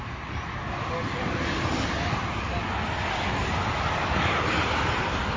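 A passing motor vehicle's road noise, swelling for a few seconds and easing off near the end, over faint background voices.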